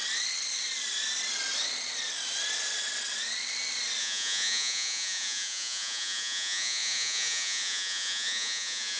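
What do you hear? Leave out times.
Blade CX3 coaxial RC electric helicopter in flight.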